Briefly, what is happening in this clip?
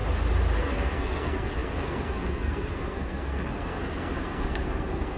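Heavy rain falling steadily.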